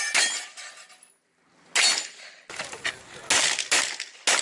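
A string of handgun shots fired in rapid succession, about seven sharp cracks, several in quick pairs, with a brief gap about a second in.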